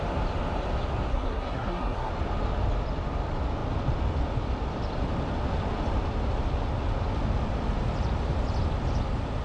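A vehicle driving along a paved road, with steady road and engine noise. The low rumble is heaviest, and it holds level without a break.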